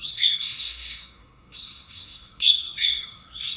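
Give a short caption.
Two pet peach-faced lovebirds chirping and chattering: rapid, shrill, high chirps in irregular clusters, one after another, with short breaks between them.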